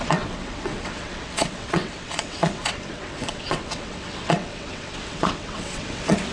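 Plastic baby spoon clicking and tapping against a plastic feeding bowl: about a dozen sharp, irregular taps.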